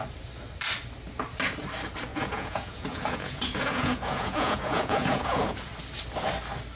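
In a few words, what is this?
cordless ratchet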